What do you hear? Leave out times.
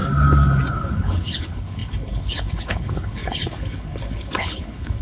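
Thai Ridgeback dogs licking and nibbling a banana from a hand: faint wet clicks and smacks of their mouths.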